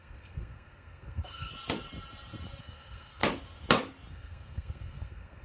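Compressed air hissing into a scooter's tubeless front tyre, with two sharp pops about half a second apart as the tyre beads snap onto the rim. The hiss starts about a second in and stops shortly before the end.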